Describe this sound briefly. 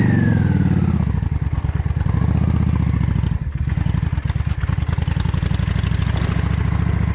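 Yamaha XVS 650 Drag Star Classic's air-cooled V-twin engine running at low road speed.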